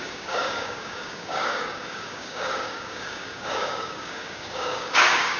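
Heavy breathing of a person winded mid-workout, one hard breath about every second, with a sharper, louder exhale about five seconds in.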